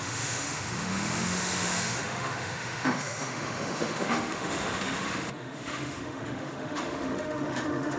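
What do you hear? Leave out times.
Grain flour mill (atta chakki grinder) and its drive running, a steady mechanical hum with a droning pitch.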